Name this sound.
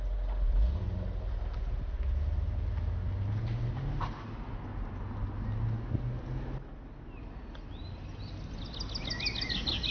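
bird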